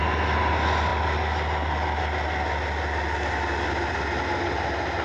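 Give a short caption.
Amtrak passenger train led by a GE Genesis diesel locomotive passing.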